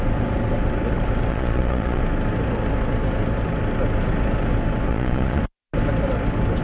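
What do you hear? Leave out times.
Steady low engine rumble, like a heavy vehicle running at idle.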